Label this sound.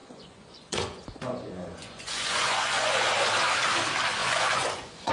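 water pouring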